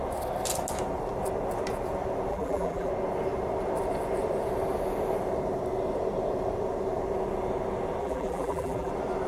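Transperth Bombardier B-series electric multiple unit heard from inside the carriage while running between stations: a steady rumble of wheels on rail with a steady hum, and a few faint clicks about half a second in.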